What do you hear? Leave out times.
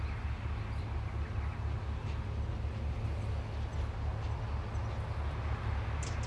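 Combine harvester working in a grain field.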